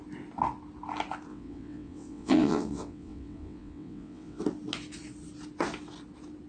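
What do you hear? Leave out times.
Oracle cards being handled on a tabletop: scattered light taps, slides and flicks as cards are picked up and laid down.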